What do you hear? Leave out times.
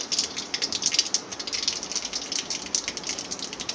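Mustard seeds and a broken dried red chilli sizzling in hot oil in a kadai, the seeds spluttering in quick, irregular crackles: the tempering (phoron) frying.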